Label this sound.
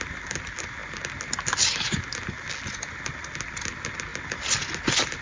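paper handling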